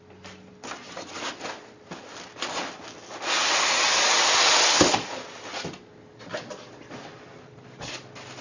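A cardboard box being unpacked: light rustling and handling clicks, then, a little before halfway through, a loud scraping rush lasting nearly two seconds as a styrofoam packing block slides out of the cardboard box.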